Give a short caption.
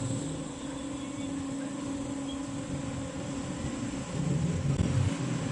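An engine runs steadily amid workshop noise.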